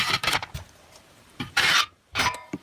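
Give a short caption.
A small printed circuit board and its wire component leads handled on a work surface: scattered clicks, rubs and light scrapes.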